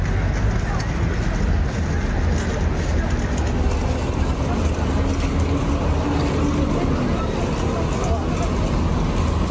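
Busy street ambience: crowd chatter from many people walking, over a steady low rumble of vehicle and bus engines, with a low engine hum that fades out about seven seconds in.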